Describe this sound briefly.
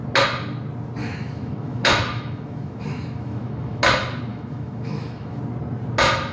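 Barbell loaded with 315 lb set down on a rubber floor mat on each deadlift rep.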